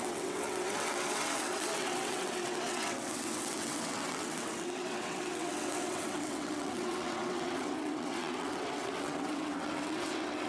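Dirt-track pro trucks racing, their engines running hard with the pitch rising and falling as they go through the turns and down the straights, over a steady roar of engine and track noise.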